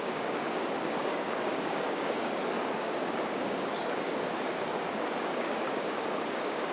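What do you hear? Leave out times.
Fast river rapids rushing over rocks: a steady, unbroken whitewater rush.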